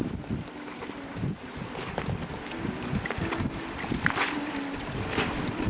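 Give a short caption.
Strong, gusty wind buffeting the microphone aboard a boat, over the wash of choppy, whitecapped sea.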